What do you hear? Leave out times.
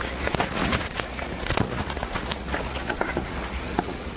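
Wind rumbling on the microphone over a steady hum of honeybees around an opened hive, with scattered knocks and clunks of wooden hive parts being handled.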